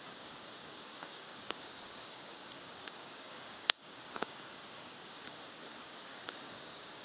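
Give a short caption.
Hardwood campfire crackling, with several sharp pops at irregular intervals, over the steady rush of a mountain stream. Insects chirp throughout in repeated short pulsed trills.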